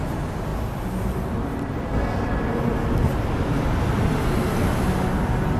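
City street traffic: a steady rumble of passing cars and other vehicles, growing a little louder about two seconds in.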